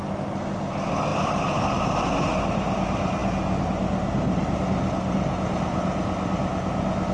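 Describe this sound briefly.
VR Class Dr16 diesel-electric locomotive's engine running as the locomotive moves slowly along the station tracks, growing louder.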